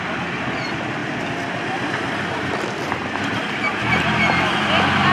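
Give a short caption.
Engine of a WWII Italian armoured car running as it drives.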